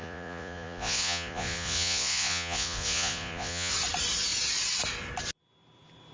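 Steam iron pressing a T-shirt, sliding back and forth with loud surges of steam hiss. It starts about a second in and cuts off abruptly near the end.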